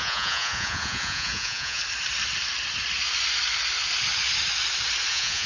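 Steady hissing swish of an electric power trowel running its 400 mm float disc over wet concrete, with an uneven low rumble underneath.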